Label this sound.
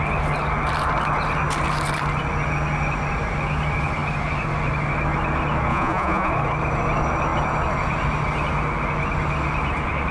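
ambience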